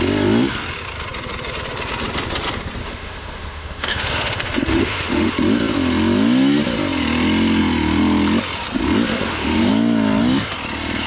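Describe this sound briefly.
Off-road dirt bike engine ridden at low speed over rough ground.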